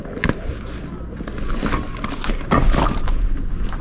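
Scattered sharp clicks and knocks with low water and handling noise on a stand-up paddle board being paddled. One click about half a second in, and a cluster of louder knocks a little before three seconds in.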